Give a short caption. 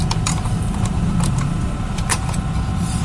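Small clicks and rattles of plastic and metal parts as the paper-feed roller assembly of a Canon iR 5020/6020 photocopier is pushed back into place by hand.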